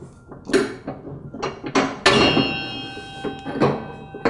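A series of metal clinks and knocks from the steel front deck attachment of a Troy-Bilt Pony lawn tractor's mowing deck as it is unpinned and worked loose by hand and with pliers. There are about five sharp knocks. The loudest, a little over two seconds in, rings briefly.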